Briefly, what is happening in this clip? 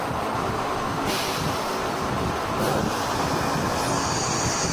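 CNC vertical machining centre running with flood coolant while milling a metal receiver tube.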